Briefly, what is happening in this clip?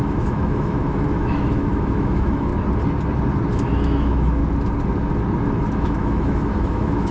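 Steady cabin noise inside a Boeing 737 MAX 9 taxiing after landing: its CFM LEAP-1B engines run at taxi idle under a low rumble, with a faint steady whine.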